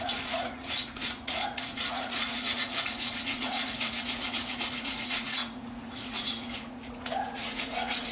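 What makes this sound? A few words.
welder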